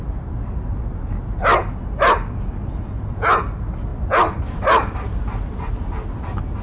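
A dog barking five times in short single barks, with fainter repeats trailing off after the last one, over a low steady rumble.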